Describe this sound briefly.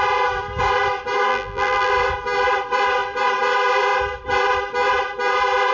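Hundreds of MINI car horns honking together, a dense steady blare on the same few pitches with brief, ragged breaks throughout.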